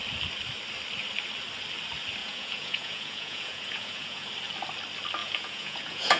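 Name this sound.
frying food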